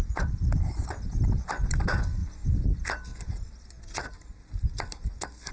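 Large kitchen knife chopping a yellow bell pepper on a thick round wooden chopping board: about a dozen sharp, irregularly spaced knocks of the blade striking the board.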